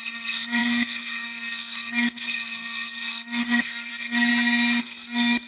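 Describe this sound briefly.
Harbor Freight bench grinder running at full speed with a steady hum while a piece of steel strap is ground against the wheel, rounding its rough-cut end to a radius. The grinding hiss swells and eases as the steel is pressed on and let off.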